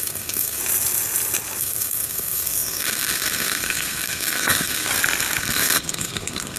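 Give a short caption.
Wood fire burning in a folding twig stove under a billy pot.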